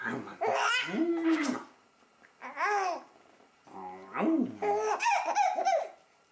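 A baby babbling and laughing in short bursts of high, wavering vocal sounds with pauses between them.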